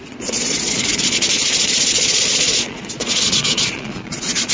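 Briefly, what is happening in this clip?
Abrasive pad scrubbing the metal surface of a brass bowl: runs of quick rubbing strokes with a gritty hiss, broken by short pauses.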